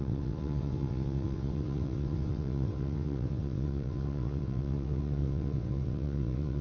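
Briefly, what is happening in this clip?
Steady low rumble of a Boeing 777 airliner's engines and airflow, with a faint steady tone above it.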